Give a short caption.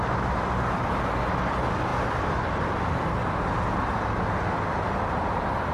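City street traffic.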